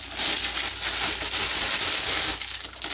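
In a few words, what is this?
plastic bag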